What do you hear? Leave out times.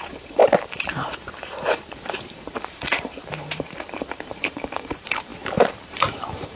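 Close-miked eating sounds of a person eating soft, layered crêpe cake: chewing, lip smacks and wet mouth clicks at irregular intervals, with now and then a tap of a metal spoon.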